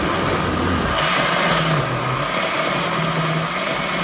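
Oster countertop blender running steadily, puréeing a liquid marinade of toasted chiles, tomatoes, onion and beef stock; the motor's hum dips briefly midway as the load churns.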